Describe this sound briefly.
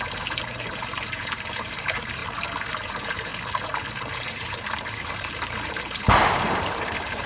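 Water streaming steadily over the rim of an overflowing plastic tub and splashing below.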